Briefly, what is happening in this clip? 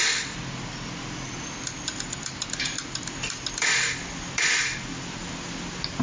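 Rapid light clicking from the mechanism of a Newlong hand-held bag-closing sewing machine being handled during servicing.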